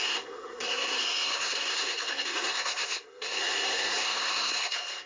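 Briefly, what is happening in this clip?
Wooden bowl blank spinning on an electric lathe while a hand-held steel scraper cuts its face: a loud rasping hiss that stops and starts many times as the tool is lifted and pressed back, over a steady hum.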